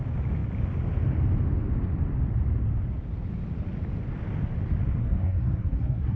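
Airflow buffeting the microphone of a camera held out on a selfie stick during tandem paraglider flight: a loud, steady, deep rumble of wind noise.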